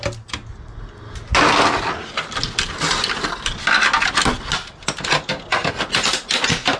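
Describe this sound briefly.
Plastic case of an Xbox 360 being prised off its metal chassis with a flat-blade screwdriver: an irregular run of sharp clicks and knocks as clips snap and the blade taps and levers against plastic and metal.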